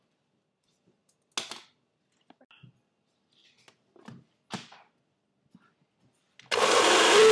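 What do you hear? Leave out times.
A few soft rustles and knocks.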